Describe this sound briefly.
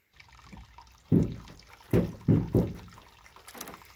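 Coconut water mixed with lime juice being slurped and gulped straight from the coconut shell.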